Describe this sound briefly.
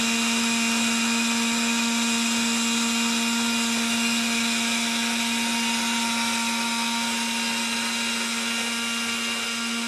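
Small battery-powered Meccano electric motor running steadily through its gear train and chain drive, a constant motor hum with a whine of gears.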